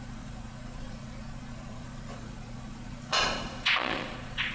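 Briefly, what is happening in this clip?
A snooker shot.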